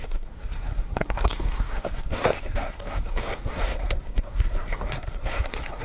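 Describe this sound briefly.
Close-miked eating: bites into a flaky Chinese pastry and chewing, with many short crisp crackles from the crust and wet mouth sounds, over a steady low hum.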